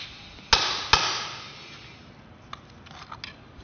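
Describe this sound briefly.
Metal hand tools clanking and knocking on a Subaru EJ20 short block while its cylinder access plugs are worked loose.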